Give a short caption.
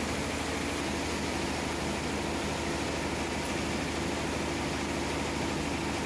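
Sawmill band saw machinery running steadily, an even, unbroken machine drone with no cut into the wood.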